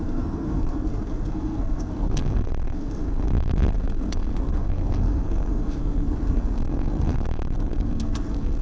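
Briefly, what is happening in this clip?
Car driving along a road, heard from inside the cabin: a steady, loud rumble of engine and tyre noise.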